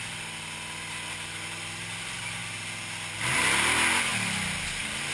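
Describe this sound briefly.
Trophy truck's engine, heard from inside the cab, revving up and down as the truck is driven hard over sand. The revs surge several times, with steadier running in between.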